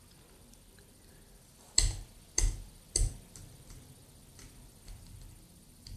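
Three sharp clicks about two seconds in, roughly half a second apart, and a fainter one near the end, over near silence.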